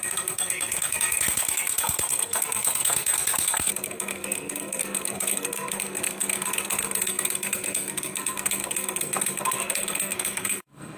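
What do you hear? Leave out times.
Cream, curd and powdered sugar being whisked in a bowl.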